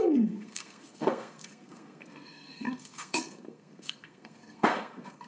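A man's loud falling "Woo!", then scattered sharp clicks and cracks of snow crab legs being broken and picked apart while eating.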